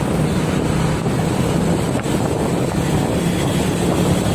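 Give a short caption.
Steady wind rush over the microphone mixed with a motorcycle engine's hum and tyre noise while riding along a road.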